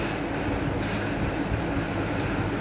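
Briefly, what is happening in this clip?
Steady low hum and hiss of room machinery.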